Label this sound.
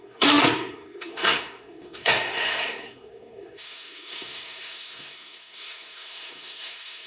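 frying batter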